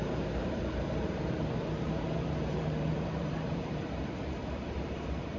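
Jet airliner engines running, a steady rumble with a low hum that slowly fades.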